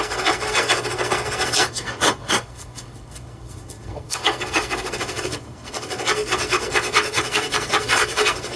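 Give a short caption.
Hand file rasping back and forth over the soldered patch on a stainless-steel Supertrapp muffler, smoothing down the solder that plugs its holes. The strokes are steady, with two short pauses.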